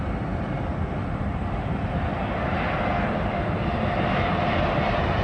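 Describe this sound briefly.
Jet airliner's turbofan engines on landing approach: a steady rumble and whine that grows louder, with tones that slide slowly downward as the aircraft draws near.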